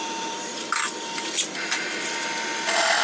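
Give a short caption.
A gouge cutting a spinning red cedar blank on a wood lathe, roughing it into round.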